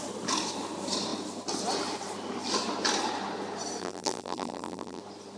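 Ambience of an indoor tennis hall: a steady low hum under a hiss of room noise, with a few sharp knocks and faint distant voices.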